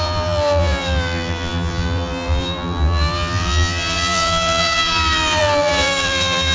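Multiplex FunJet RC jet-style plane's electric motor and pusher propeller whining at high speed. The pitch sinks, climbs again, then drops sharply as the plane passes close about five and a half seconds in, where it is loudest.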